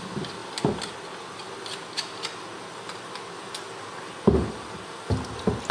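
Small tool scraping and picking gristle off a boiled bear skull, with many small sharp clicks against the bone over a hot-water tap running steadily into a sink. A few heavier knocks come about half a second in and twice near the end.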